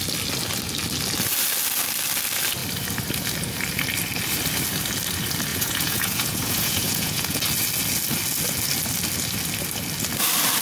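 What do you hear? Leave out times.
Pig's liver sizzling on a fire-heated rock.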